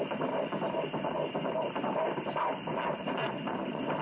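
Ultrasound scanner's pulsed-wave Doppler audio of the fetus's blood flow: a rapid, regular whooshing pulse with the baby's heartbeat, coming on suddenly as the Doppler mode is switched on.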